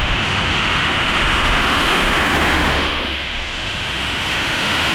Sound effects > Vehicles
Car00062808CarMultiplePassing
rainy, automobile, car, field-recording, vehicle